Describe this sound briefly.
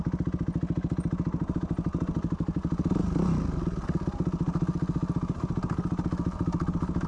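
Yamaha WR250F's single-cylinder four-stroke engine running as the dirt bike is ridden, heard from on the bike, its pitch rising and falling repeatedly as the throttle opens and closes.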